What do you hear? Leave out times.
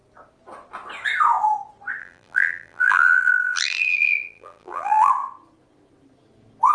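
Two Congo African grey parrots making their relaxed bedtime 'winding-down' noises: a string of short whistles, squeaks and chirps, many gliding up or down in pitch.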